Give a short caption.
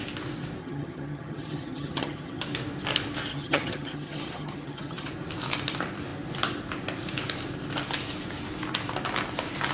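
Old paper letters being handled and unfolded by hand.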